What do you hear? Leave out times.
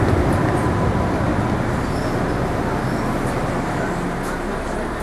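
MBTA Green Line light-rail train heard from inside the car, running with a steady rumble and a low motor hum.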